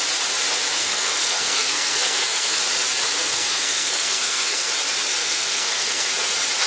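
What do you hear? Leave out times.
Plasma cutter running on CO2 welding gas instead of compressed air, cutting 3 mm steel plate: a steady, even hiss of gas and arc that starts abruptly a moment in. On CO2 the cut is slow, rough and lacks power.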